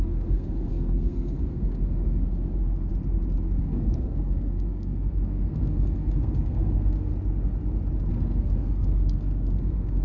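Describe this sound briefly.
Steady low rumble of a Wuling Confero MPV driving on a wet road: engine and tyre noise heard from inside the cabin.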